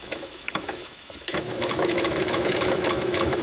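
A domestic electric sewing machine starts up about a second in and runs steadily, stitching a seam through folded fabric, with a rapid fine ticking from the needle mechanism. Before it starts there are only a few faint clicks of fabric being handled.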